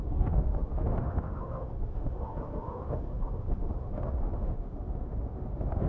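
Yamaha Byson single-cylinder motorcycle running while being ridden, with wind buffeting the microphone as a steady low rumble.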